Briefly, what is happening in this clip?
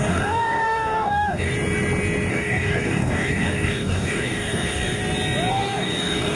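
Engines of vehicles running in a loud, steady din.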